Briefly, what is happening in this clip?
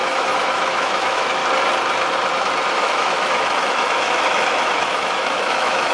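REFORM pillar drill's motor and spindle drive running without load.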